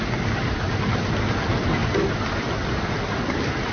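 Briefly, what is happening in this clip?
Hailstorm: heavy rain and hail falling in a steady, dense hiss, with an occasional sharper hit.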